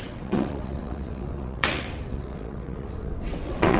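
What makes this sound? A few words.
hair trimmer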